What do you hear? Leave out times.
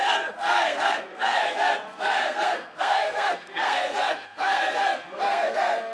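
A crowd of men chanting a short religious slogan in unison, led by a man shouting it through a microphone, in a fast steady rhythm of repeated shouted phrases.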